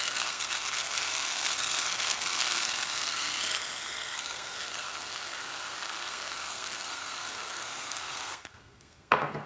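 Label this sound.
slime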